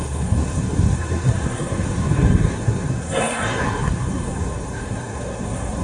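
A vehicle horn gives one short toot about three and a half seconds in, over a steady low rumble of wind on the microphone.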